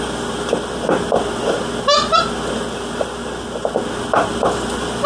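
Capuchin monkey handling a small wooden mouse-in-a-box gag toy: a few light wooden taps and clicks, with two short squeaks about two seconds in and another near the end.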